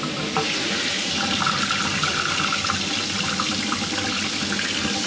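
Kitchen faucet running water into the sink, the flow turning up about half a second in and then running steadily.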